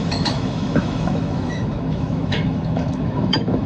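A few light clinks of a spoon against a plate, the sharpest with a short ring about three and a half seconds in, over a steady low hum of restaurant background noise.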